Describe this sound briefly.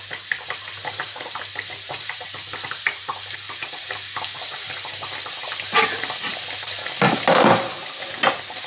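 Dough pastries frying in hot oil in a frying pan, a fine crackling sizzle that slowly grows.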